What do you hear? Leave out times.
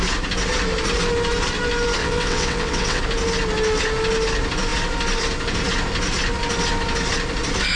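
Shay geared steam locomotive working along the line, heard from the cab: a quick, even beat of exhaust chuffs with the clatter of the running gear.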